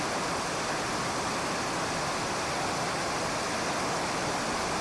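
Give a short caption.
Steady rush of a wide, curtain-like waterfall about 10 m high, its water splashing into the shallow plunge pool below.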